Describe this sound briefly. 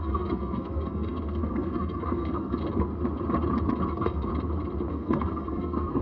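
Jeep on the move, heard from a camera mounted low at the front axle.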